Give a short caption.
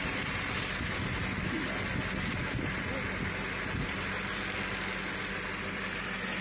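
Tractor engine running steadily as it pulls a sugarcane trash-stripping machine through the cane rows, gradually growing fainter.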